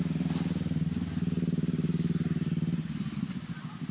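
A motorcycle engine running steadily, easing off briefly about three and a half seconds in and then picking up again.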